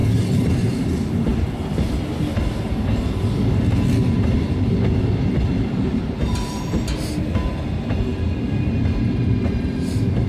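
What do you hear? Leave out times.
An ES2G Lastochka electric multiple unit pulling slowly out past the platform: a steady low rumble of the running train, with wheels clacking over rail joints now and then.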